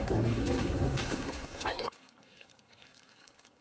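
Loud, indistinct voices of people for about two seconds, cut off suddenly; then near-quiet with a few faint ticks.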